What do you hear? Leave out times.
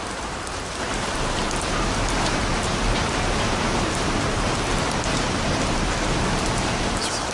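Steady rain falling, with scattered drip ticks.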